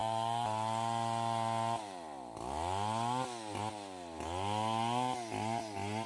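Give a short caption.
Stihl MS 070 two-stroke chainsaw ripping a log lengthwise, running at high revs.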